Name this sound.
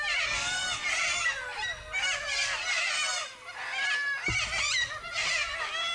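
cockatoo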